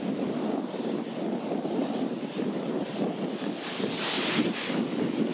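Wind buffeting the microphone on a moving boat, over the rush of water along the hull: a rough, unsteady noise with a brief louder hiss about three and a half seconds in.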